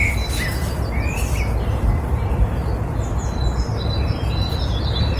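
Woodland ambience: small birds chirping and calling on and off over a steady low background rumble.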